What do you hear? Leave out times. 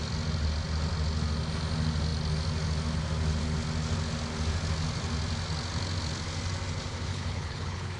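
Tractor engine idling steadily, heard close up.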